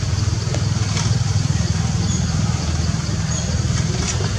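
Outdoor ambience: a steady low rumble under an even high hiss, with a few faint short chirps and ticks.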